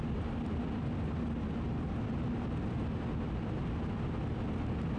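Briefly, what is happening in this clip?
Steady low running rumble of an N700A Shinkansen train at speed, heard from inside the passenger car.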